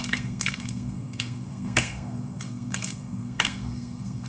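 Sparse sharp clicks and crackles, about half a dozen, from hands handling cleaned blue crab and a plastic zip-top bag.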